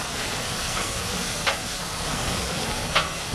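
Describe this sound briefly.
Pressurised water jets of a drive-through truck wheel wash spraying the wheels and underside of a passing truck: a steady hiss of spray, with the truck's engine running low underneath and occasional sharp clicks.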